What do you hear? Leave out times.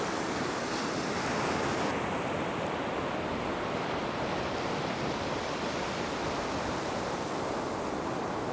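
A tent door zipper pulled open briefly.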